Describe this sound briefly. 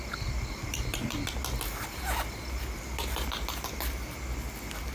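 Night insects, crickets, calling steadily.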